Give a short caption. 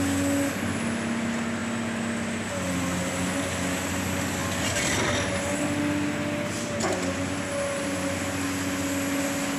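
Caterpillar demolition excavator's diesel engine running under load, its note rising and falling as the hydraulic crusher works, with a steady whine above it. A few sharp cracks of concrete breaking.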